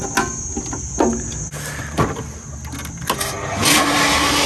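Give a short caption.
A few clicks from the switch box.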